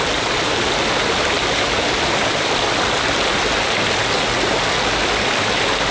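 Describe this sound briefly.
Steady shower of water falling like rain from a perforated bamboo pipe, many thin streams splashing onto a person and the rocky ground below.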